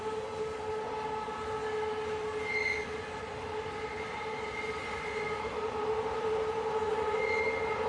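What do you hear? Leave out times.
Freight train of intermodal well cars rolling through a curve, wheel flanges squealing over the steady rolling noise.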